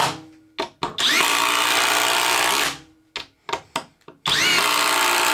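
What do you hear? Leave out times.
Flex 24V brushless 3-speed impact driver hammering long screws into stacked OSB in a series of runs, one per fastener.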